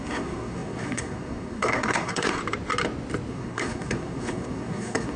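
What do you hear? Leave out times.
Screwdriver working the terminal screws of a 240 V dryer receptacle: scattered light metal clicks and scrapes.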